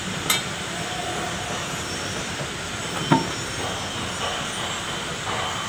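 Two sharp metallic clinks, one about half a second in and another past the middle, as metal tractor parts are handled and fitted, over a steady background hiss.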